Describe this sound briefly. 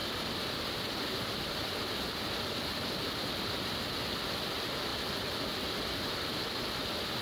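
Creek water rushing steadily over a small rocky cascade.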